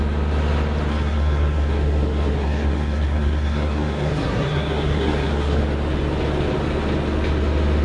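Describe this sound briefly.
Heavy freight train rolling slowly past, the steady rumble of its cars over the rails under a low, even drone from its diesel locomotives working. Three faint, brief high squeals come at intervals.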